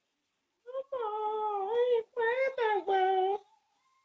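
A high-pitched voice holding three long, gliding wordless vocal sounds, starting about a second in.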